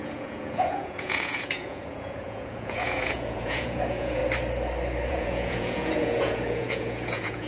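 Arc welder making short tack welds to fix steel foot pads onto the legs of a steel flower rack. There are two crackling arcs of about half a second each, one about 1.2 s in and one about 2.5 s in, then a few lighter snaps, over a low hum through the middle.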